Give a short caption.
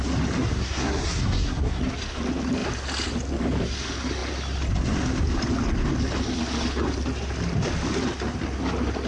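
Wind gusting on the microphone over water splashing against a boat's hull, with a steady low rumble underneath.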